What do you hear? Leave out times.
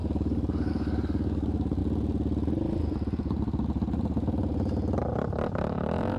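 Yamaha Raptor 700 ATV's single-cylinder four-stroke engine running under throttle on a trail ride.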